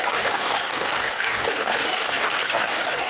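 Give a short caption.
Shallow stream running over rocks, a steady trickling rush of water, with many small clicks and splashes mixed in.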